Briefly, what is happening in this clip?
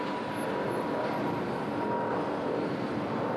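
Boeing 777-200's twin turbofan engines at takeoff thrust: a steady jet roar with a faint thin whine, as the airliner rotates and lifts off.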